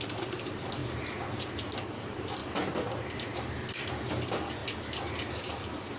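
Blended tomato purée pouring and splashing into a stainless-steel mesh strainer, faint and wet, with a few short clicks; the sharpest is about three and a half seconds in.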